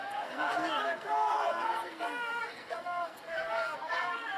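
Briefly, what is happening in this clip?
Overlapping voices of rugby players and sideline spectators: shouts and chatter throughout.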